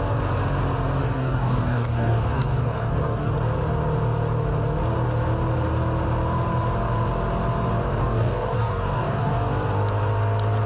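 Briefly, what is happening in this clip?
Pure Stock dirt race car's engine running hard under racing load, heard from inside the cockpit, its pitch rising and falling again and again.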